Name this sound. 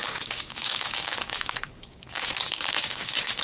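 plastic bag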